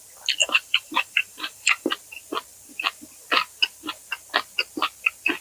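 Close-miked chewing of roasted vegetables: a steady run of short wet mouth clicks and smacks, about four or five a second, with one sharper crunch about one and a half seconds in.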